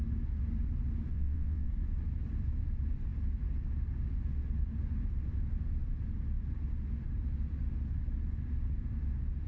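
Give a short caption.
Car driving steadily at speed: a constant low rumble of road and engine noise.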